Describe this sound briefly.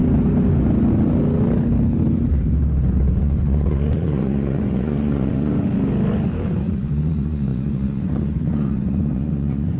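ATV engines running and revving in thick mud, a loud low engine sound that rises and falls in pitch as the riders work the throttle.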